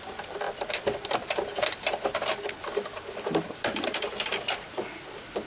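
Irregular clicks and rattles of cable connectors and wiring being worked loose inside an oscilloscope chassis.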